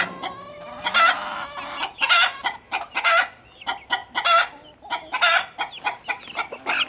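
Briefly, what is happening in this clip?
A flock of chickens clucking: many short, sharp calls in quick succession.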